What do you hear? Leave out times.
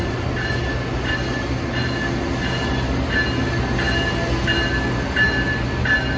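Amtrak train hauled by a Siemens ACS-64 electric locomotive running through on a far track: a steady rumble of wheels on rail.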